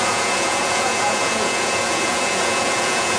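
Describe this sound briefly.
Steady process machinery running: electric agitator motors and equipment on stainless cooking and mixing kettles, a constant hiss with several held hum tones.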